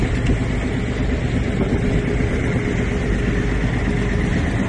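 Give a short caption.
An engine running steadily at a constant speed, with no change in pitch.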